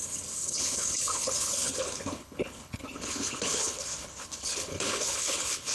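Tap water running over a stainless steel workpiece as it is rinsed clean of neutraliser, in two stretches, with two sharp knocks in the second half.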